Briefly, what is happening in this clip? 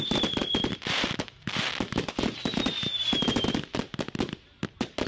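Fireworks going off continuously: a rapid, dense string of sharp cracks and bangs.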